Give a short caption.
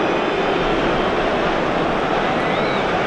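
Football stadium crowd noise.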